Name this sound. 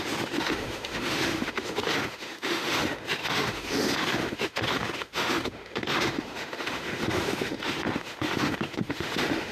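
footsteps in snow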